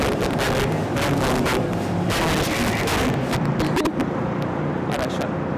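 Men's voices and laughter over a loud, steady hiss of background noise.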